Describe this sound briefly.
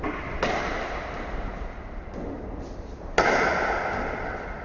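Basque pelota played in a trinquet.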